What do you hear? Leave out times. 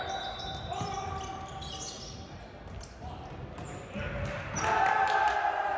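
Indoor volleyball game in a large gymnasium: players' shouts and calls echo around the hall, over the thumps of the ball being hit and bouncing on the hardwood court.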